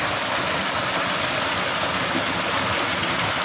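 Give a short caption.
A small forest stream rushing and splashing over rocks in a steady, loud rush.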